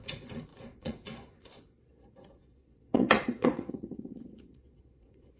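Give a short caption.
Small metal hardware and hand tools clinking and clattering as screws, bolts and belt parts are taken off a CNC router.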